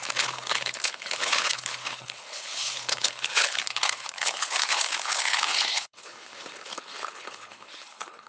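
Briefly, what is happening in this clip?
A foil wrapper being handled and crumpled by hand.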